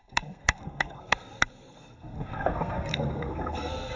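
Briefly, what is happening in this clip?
A motor running steadily.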